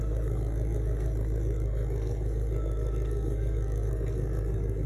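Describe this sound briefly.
2020 Ford Mustang Shelby GT500's supercharged 5.2-litre V8 heard at its quad exhaust tips.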